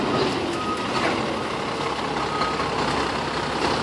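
Backup alarm of a Seagrave fire engine pumper beeping as the truck reverses, a few spaced beeps (one at the start, one about a second in, one about two and a half seconds in) over the steady running of the truck's engine.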